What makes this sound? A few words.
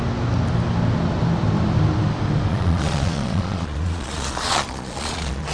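cat kibble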